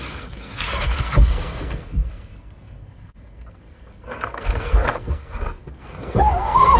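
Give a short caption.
Wind buffeting the microphone outdoors by the water, in two gusts with a low rumble and a rushing noise.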